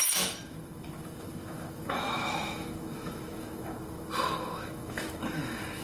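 A metal hand tool clanking against a steel workbench tray, one short, sharp, ringing clatter, followed by quieter handling noises and breaths.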